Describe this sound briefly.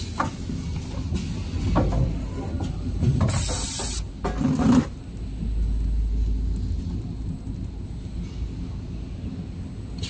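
XY GU 27B double-head serviette tissue bag packing machine running with a steady mechanical hum and scattered knocks.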